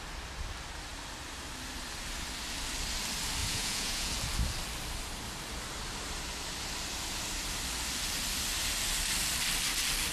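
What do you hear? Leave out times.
Wind rumbling on the microphone with the hiss of car tyres on a wet road.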